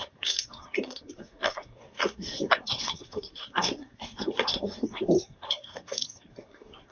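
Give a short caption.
Close-miked chewing and wet mouth sounds of someone eating curry-soaked rice and chicken by hand, a quick irregular run of small clicks and crackles.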